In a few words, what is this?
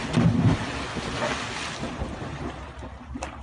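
water splash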